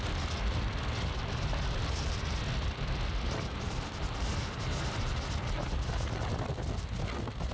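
Loud wind rumble buffeting the microphone, a steady rushing noise with no distinct engine or rail sounds.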